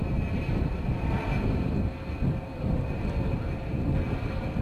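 Jet engines of a Rockwell B-1B Lancer, four General Electric F101 afterburning turbofans, running as the bomber rolls along the runway: a heavy, uneven rumble with a steady high whine over it.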